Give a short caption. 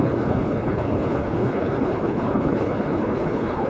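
A steady, even vehicle rumble with no separate knocks or tones. It comes from the moving passenger boat and a long freight train rolling along the far bank.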